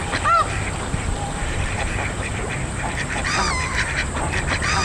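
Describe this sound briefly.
Canada geese honking now and then.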